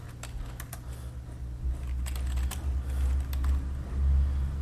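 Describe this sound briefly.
Computer keyboard typing.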